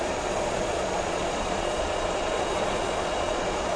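Electric hand mixer running steadily at one speed, its beaters whisking egg yolks in a small glass bowl.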